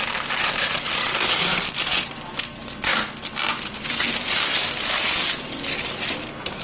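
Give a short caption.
Clear plastic film being peeled off a frozen TV dinner's plastic tray and crumpled by hand: irregular crinkling and crackling with many sharp clicks.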